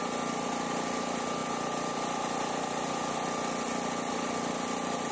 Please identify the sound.
Sound effects > Vehicles
Diesel generator - sound noise.
diesel, motor